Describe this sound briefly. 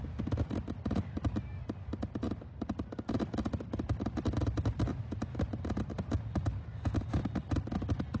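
Aerial fireworks show.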